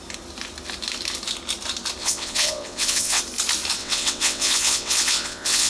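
Instant ramen seasoning packet crinkling as it is shaken and squeezed over the pot, a rapid rustle that grows louder and busier about a second in.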